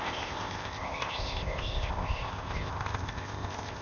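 Evinrude outboard motor running at low speed: a steady low drone that swells about midway through. Faint rising-and-falling whines sound above it.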